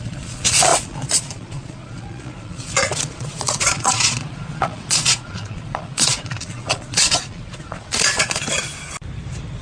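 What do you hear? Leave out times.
A metal spoon clinking and scraping against plastic feeding bowls as wet cat food is dished out, in irregular sharp clicks, over a steady low hum.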